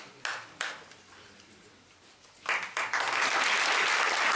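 Audience applauding. The clapping dies away to a few last claps, there is a short lull, and then dense applause breaks out again about two and a half seconds in.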